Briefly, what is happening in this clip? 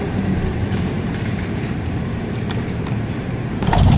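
LEGO Technic motorcycle models rolling over deck boards, their wheels rumbling and plastic parts rattling, in several short takes that cut in and out.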